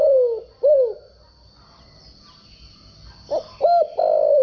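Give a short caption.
Captive decoy spotted dove cooing its standard call.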